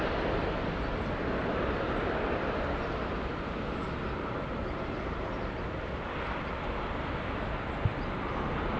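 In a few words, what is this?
jet airliner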